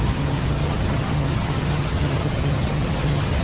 Talmastraat, Amsterdam, Nederland - Parkieten/ Parakeets
(description in English below)
Deze wijk zit zomers vol parkieten. Ze zitten in de bomen en bewegen zich in een grote groep van de ene naar de andere boom. De straat wordt een soort landingsbaan waarop de parkieten in een razend tempo opstijgen en voorbij zoeven.
In the summer this neighbourhood is full of parakeets. They sit in the trees and move in large groups from one tree to another. This street is used as a runway in which the parakeets pace off in high speed.